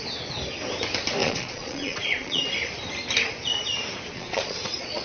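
Small birds chirping, many short high calls, with a few brief rustles.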